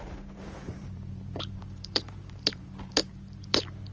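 A faint steady low hum with five short sharp clicks about half a second apart, starting about one and a half seconds in.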